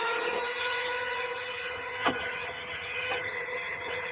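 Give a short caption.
Handheld rotary tool with an abrasive cutoff wheel cutting through the steel barrels of a double-barrel 12-gauge shotgun: a high, steady motor whine that drops and wavers in pitch as the wheel bites into the metal.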